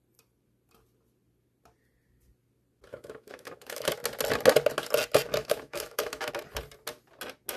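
Hard plastic clattering and rapid clicking from Nerf Vulcan parts being handled as the plastic ammo canister is tipped and moved. It starts about 3 seconds in, is a dense rattle for about three seconds, then thins to a few separate clicks near the end.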